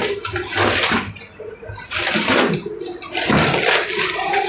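Clear plastic saree packaging crinkling and rustling in several bursts as a packed saree is lifted out of its box and handled.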